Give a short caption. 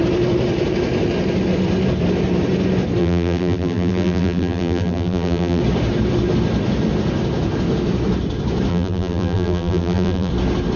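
Fowler steam road roller driving past at close range, its engine and gearing clanking over a steady mechanical hum.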